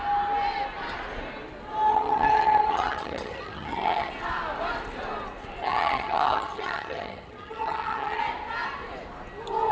Szewska, Kraków, Poland - (331) Manifa
Recording of passing Manifa on International Women's Day.
Recorded with Soundman OKM on... iPhone (with some zoom adapter I guess...)
województwo małopolskie, Polska, March 2018